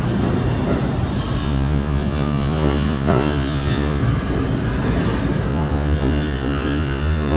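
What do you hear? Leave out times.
An R142 subway train pulls out of the station and runs along the platform: a loud, steady rumble of wheels on rail, with faint high wheel squeal coming and going.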